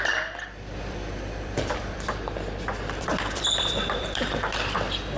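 Table tennis ball struck back and forth in a rally: sharp clicks of the celluloid-type plastic ball on rackets and table, about two a second.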